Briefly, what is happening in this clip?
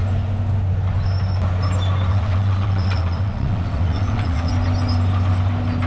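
Komatsu D51PX bulldozer's diesel engine running steadily and loudly under load, its pitch shifting a few times as it works.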